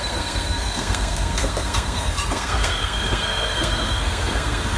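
Southern Railway 630, a 2-8-0 steam locomotive, rolling at low speed along the track. Under a steady low rumble come scattered clanks and clicks from the running gear and rails, and a thin steady high whine sets in about three seconds in.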